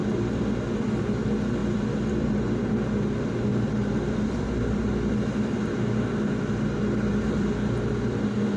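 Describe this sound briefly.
Steady, unchanging mechanical hum with a low drone, heard from inside a parked vehicle with its engine and air conditioning running.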